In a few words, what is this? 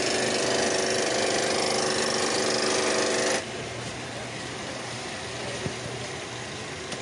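power tool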